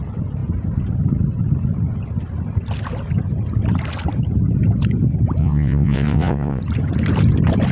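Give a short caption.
Wind rumbling on the microphone over open water.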